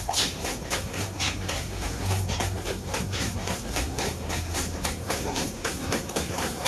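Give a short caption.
Rice and water shaken hard in a lidded mason jar, sloshing and rattling in a quick, even rhythm.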